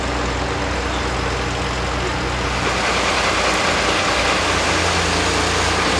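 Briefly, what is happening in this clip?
Crane's diesel engine running steadily.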